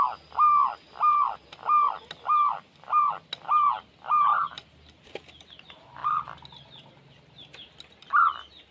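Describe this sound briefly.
Dove cooing: a fast stuttering run of notes.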